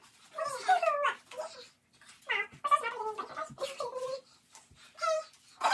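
Sped-up, high-pitched human voices chattering in short bursts: speech from a fast-forwarded recording, pitched up to a squeaky, cat-like sound.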